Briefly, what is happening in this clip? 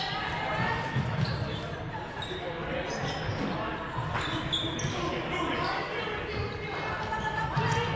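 Echoing gym sound of an indoor game: players' indistinct voices calling out, with repeated thuds of feet on the hardwood floor.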